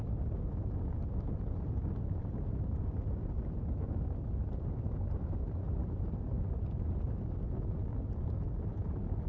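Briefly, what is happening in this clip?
Burning wood fire: a steady low rushing noise like wind, with faint scattered crackles on top.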